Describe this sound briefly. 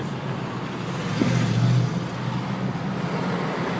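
Steady car engine and road noise heard from inside a moving car's cabin, with traffic around it.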